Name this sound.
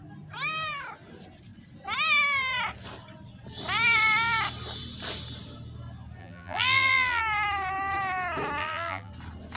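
cat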